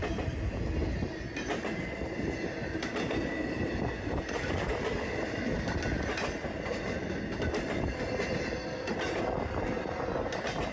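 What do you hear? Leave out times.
Empty intermodal spine cars of a freight train rolling past close by. The wheels clank in an uneven, continuous stream over the rails, and a thin, high wheel squeal rides over the rumble.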